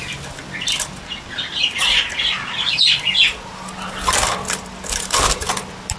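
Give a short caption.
Domestic canaries chirping and tweeting in their cage, short high chirps coming in quick runs with a few sliding notes.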